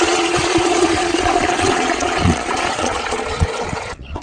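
Water pouring in a steady gush, which cuts off abruptly about four seconds in.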